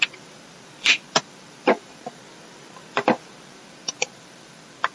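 Computer mouse clicking: about ten short, sharp clicks spread unevenly, some in quick double-click pairs, the loudest about a second in.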